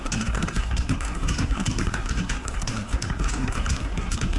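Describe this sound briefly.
Fast, continuous typing on a Royal Kludge RK71 mechanical keyboard with Outemu Red linear switches: a dense, steady stream of key presses with no pauses.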